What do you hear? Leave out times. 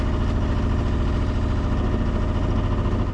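A sailboat's auxiliary diesel engine running steadily under way, a low, even drone.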